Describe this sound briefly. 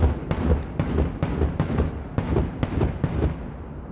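Daytime aerial fireworks by La Tirrena Fireworks: rapid volleys of loud bangs from shells bursting overhead, in several rounds separated by brief lulls.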